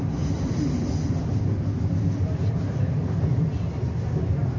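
Inside the passenger car of a C301 steel-wheel metro train running at speed: a steady low rumble of wheels on rail, with a thin high whine that comes in just after the start and holds.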